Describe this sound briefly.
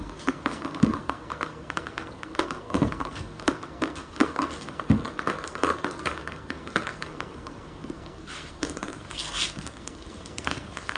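Irregular soft pattering and tapping of acrylic paint being dripped and spattered onto a canvas, with some rustling.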